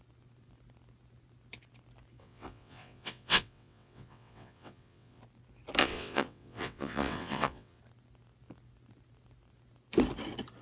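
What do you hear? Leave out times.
Scattered clicks, taps and knocks of small hobby tools being handled and set down on a workbench.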